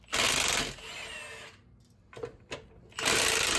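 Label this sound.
power tool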